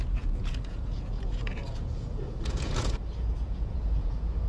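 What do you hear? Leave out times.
Wet canned cat food being scraped with a utensil into a foil tray and its packaging handled: a run of quick scrapes and crackles.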